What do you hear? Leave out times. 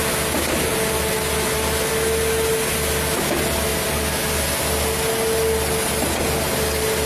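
Diesel concrete pump running under load: a steady engine drone and rumble.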